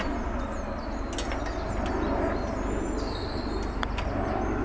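Steady outdoor background noise on an open golf course, with a few faint, short, high bird chirps.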